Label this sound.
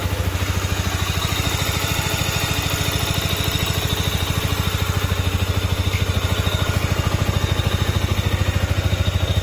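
motorcycle engine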